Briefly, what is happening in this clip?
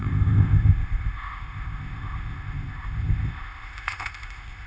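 Skis sliding over groomed snow while being towed up a Poma surface lift.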